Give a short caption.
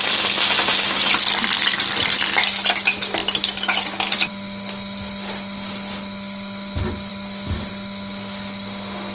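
Battered chicken deep-frying in a pot of hot oil: a dense, steady crackling sizzle.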